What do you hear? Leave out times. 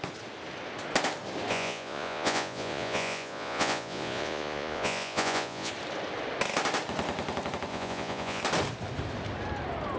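Several machine guns firing at once: long overlapping bursts of rapid automatic fire, with louder single reports standing out.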